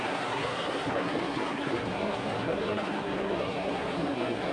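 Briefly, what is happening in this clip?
Loud, steady rush of wind buffeting a phone's microphone while riding a motorbike along a road, with no distinct engine note standing out; it starts and cuts off abruptly.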